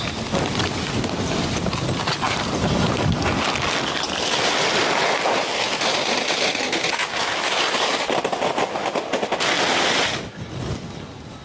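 Plastic Kurkure and Maggi snack packets crinkling and rustling as a heap of them is tipped out and handled, a dense crackle that stops suddenly about ten seconds in.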